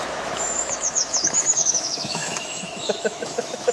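A songbird singing a fast phrase of high, downward-sliding notes. In the second half it is followed by a quick run of short, low, evenly repeated notes, about five or six a second.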